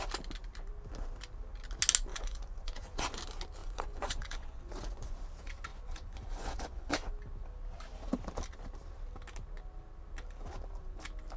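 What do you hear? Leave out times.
Cardboard box being cut open with a box cutter: the blade scraping through packing tape, tape and cardboard tearing, and the box being shifted and handled.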